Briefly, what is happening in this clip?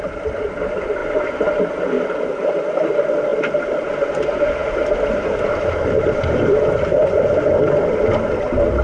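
Underwater sound of a pool during play: bubbles and churning water heard through a submerged camera.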